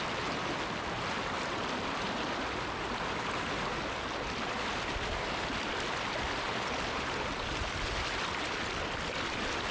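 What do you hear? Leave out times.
Fast-flowing river water rushing steadily, with a low wind rumble on the microphone at times.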